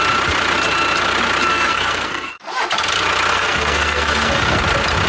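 Tractor engine running steadily. It drops out briefly about two and a half seconds in, then comes back heavier and deeper.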